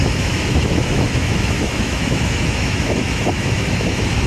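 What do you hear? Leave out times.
Steady engine drone of a small motorboat under way, with water rushing along its hull.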